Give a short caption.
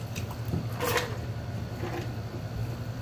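A man gulping a drink straight from a large glass jar.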